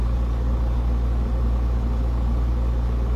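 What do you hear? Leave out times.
Steady low machine hum that holds unchanged, with no knocks or other events.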